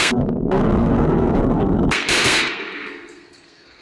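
Pistol shots from a 2011-pattern pistol in an indoor range: one shot a little after the start, a loud drawn-out rumble for about two seconds, then two quick shots close together and a fading tail.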